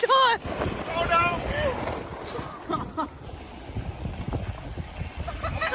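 Several short, high-pitched shouts and calls with no clear words, over wind rumbling on the microphone.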